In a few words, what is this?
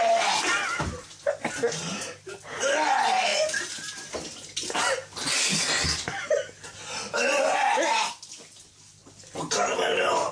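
retching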